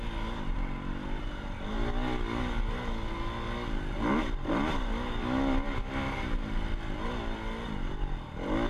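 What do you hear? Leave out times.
Dirt bike engine running, its revs rising and falling over and over with the throttle.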